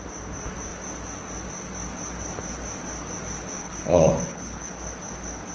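A cricket trilling steadily in a high, pulsing tone, with a brief murmur of a man's voice about four seconds in.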